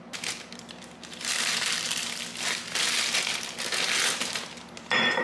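Thin clear plastic bag crinkling and rustling as an item is pulled out of it. The rustle is loudest through the middle, with a brief louder burst near the end.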